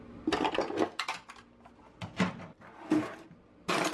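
Cutlery and kitchen utensils clattering in a kitchen drawer as a hand rummages through them: irregular knocks and rattles, with a denser clatter near the end.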